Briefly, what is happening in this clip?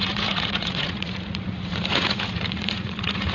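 Clear plastic bag crinkling and rustling as it is pulled out of loose soil by hand.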